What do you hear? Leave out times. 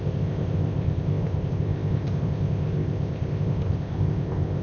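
Pan of braised rib stew boiling over a gas burner: a steady low roar with a few faint pops.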